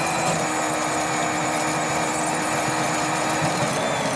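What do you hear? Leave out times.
A Massey Ferguson 5713S tractor runs steadily under load, pulling a Kverneland EM85 reversible plough through the ground. The engine drone has a steady high whine over it.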